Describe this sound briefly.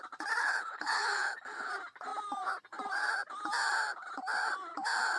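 White-breasted waterhen call, played as a trapping lure.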